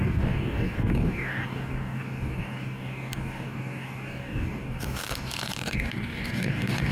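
Freight train rumbling past, dropping away about a second in to a steady low hum under a noisy haze. A few crackling knocks come near the end.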